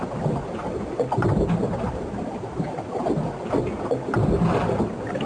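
Ambience of a wooden sailing ship at sea: a steady wash of water with scattered creaks and knocks from the hull at irregular moments.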